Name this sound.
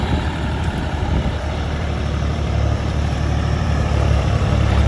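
tractor engine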